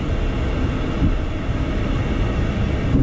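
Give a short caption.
Steady rumble and hum in the cockpit of an Embraer Phenom 300E taxiing slowly, its twin Pratt & Whitney Canada PW535E1 turbofans at idle.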